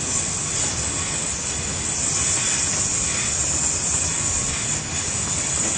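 A yoyo spinning on its string while tricks are worked, giving a steady high whirring hiss.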